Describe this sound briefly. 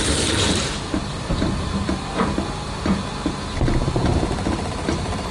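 Kitchen tap running hard onto a block of yakisoba noodles in a stainless mesh strainer, water splashing into a stainless steel sink.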